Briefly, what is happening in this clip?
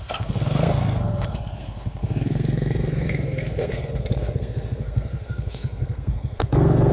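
Small motorbike engine.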